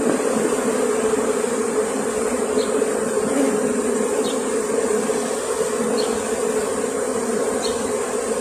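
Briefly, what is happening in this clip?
Honeybees from a small swarm buzzing steadily at a nucleus hive they have just been shaken into, a continuous hum at one even pitch.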